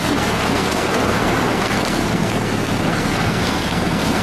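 Steady wind and sea noise aboard a fishing boat, with the boat's engine humming low and even underneath.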